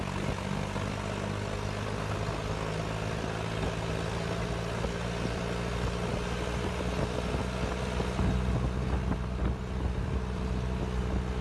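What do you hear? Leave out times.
Tractor engine running steadily while driving along a dirt track, heard up close from on board.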